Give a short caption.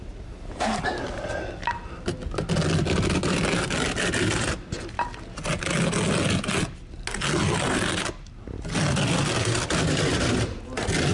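Trowel spreading a mortar scratch coat onto the mesh on a wall.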